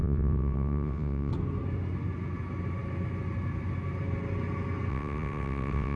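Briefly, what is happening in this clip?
Green John Deere tractor's diesel engine idling steadily.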